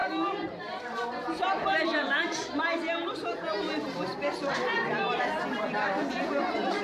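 A crowd of children chattering and calling out at once, many voices overlapping.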